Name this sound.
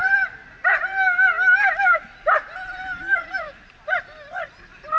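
dog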